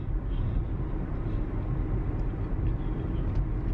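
Steady low rumble of car road and engine noise inside a moving car's cabin.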